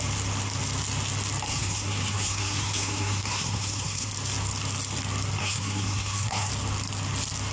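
Egg fried brown rice sizzling in a nonstick pan as a wooden spatula stirs and tosses it, with a few light scrapes of the spatula against the pan.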